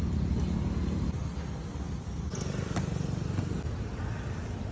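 Steady low rumble of a running motor or engine, with a few sharp clicks on top.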